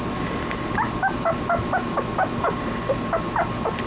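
A 2.5-week-old Italian Greyhound puppy squeaking: a quick run of about a dozen short, high squeaks, each dropping in pitch, about four a second, starting about a second in.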